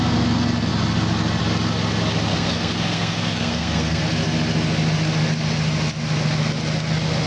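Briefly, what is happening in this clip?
Riding lawnmower's small engine running steadily under load.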